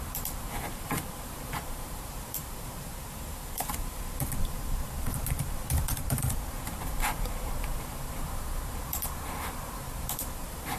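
Typing on a computer keyboard: irregular, scattered keystrokes.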